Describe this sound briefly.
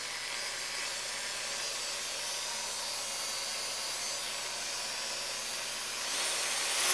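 Makita 9227C rotary polisher motor and bevel gears running with a steady whine and no grinding, freshly packed with grease and thinned gear lube.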